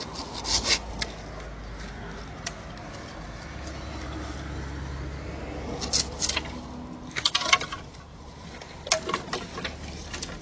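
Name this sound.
hand saw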